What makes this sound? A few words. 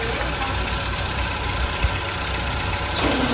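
crossing barrier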